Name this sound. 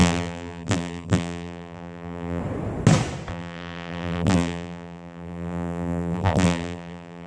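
fireworks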